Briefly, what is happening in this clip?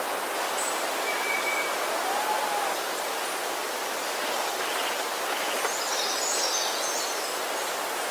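Steady rushing cloud-forest ambience with a few faint bird calls.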